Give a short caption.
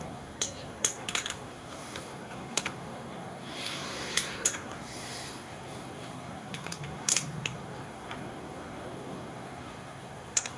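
Small metal carburetor parts and hand tools clicking and tapping against each other in scattered little clusters as a Keihin VB carburetor is reassembled by hand.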